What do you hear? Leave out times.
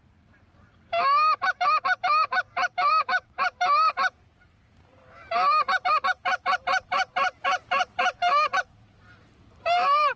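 Canada goose honks and clucks in rapid runs.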